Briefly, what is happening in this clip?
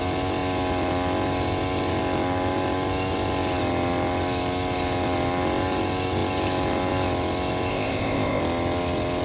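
Engine-driven brush cutter running at high speed while cutting grass.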